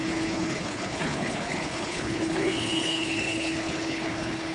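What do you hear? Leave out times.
Hydraulic power unit of a 400-ton CNC press brake running: a steady machine hum with a held mid-pitched tone over a noisy rush, and short high chirps at irregular intervals.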